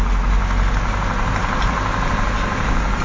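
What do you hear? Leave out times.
KAMAZ 6x6 diesel truck driving along a rough dirt track, a steady low engine and running-gear rumble.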